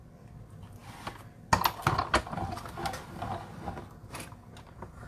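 Plastic cutting plates of a die-cutting machine being handled and set down: quiet at first, then a run of light clicks and clatter starting about one and a half seconds in, with scattered clicks after.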